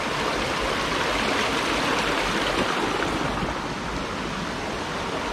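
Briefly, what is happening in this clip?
Shallow stream babbling over stones and riffles.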